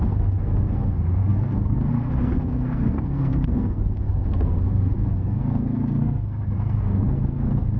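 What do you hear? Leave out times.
Subaru Impreza STI rallycross car's engine working hard under way, its revs rising and falling again and again, heard from inside the cabin with tyre and dirt noise beneath it.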